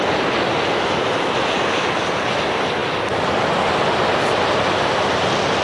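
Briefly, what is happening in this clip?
Steady city street noise: a constant hiss of road traffic with tyres on wet roads.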